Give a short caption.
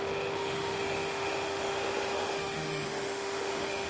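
2000 Kenmore Progressive canister vacuum running, with its power nozzle working over carpet: a steady motor hum under a high whine that wavers slightly in pitch. The canister holds the larger early Panasonic-built motor, which sounds odd for this line.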